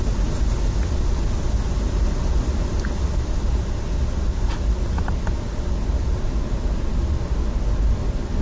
Soundscapes > Nature
Wistful Winds
I just recorded this sound on my computer, nothing big.
Calming, Nice